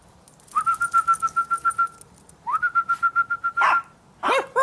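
Two fluttering whistles, each rising at the start and then held, trilling about eight times a second. Near the end, a quick run of high, sharp yaps from a chihuahua.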